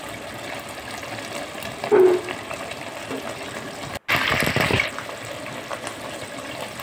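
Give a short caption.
Liver and tinda curry bubbling steadily in a large aluminium pot, a soft continuous hiss; the masala has cooked down until the ghee has separated.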